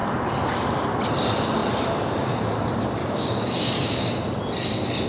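Bull-headed shrike calling: several short bursts of rapid, high chattering notes, starting about half a second in, over a steady background hiss.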